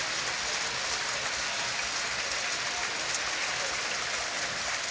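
Spectators in a swimming arena applauding steadily.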